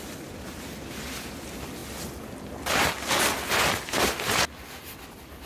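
A small ground tarp being shaken out in the air: a quick run of about half a dozen loud flapping snaps over less than two seconds, starting about two and a half seconds in and stopping abruptly.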